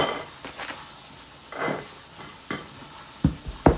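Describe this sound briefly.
Kitchen clatter as a mixing bowl and spatula are set down.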